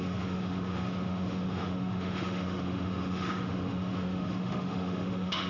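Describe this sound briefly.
Steady low mechanical hum of commercial kitchen machinery running without change, with a few faint light clicks and clinks scattered through it.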